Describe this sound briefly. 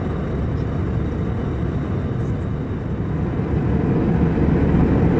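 Steady cabin noise of an airliner in cruise: a low rumble of jet engines and airflow.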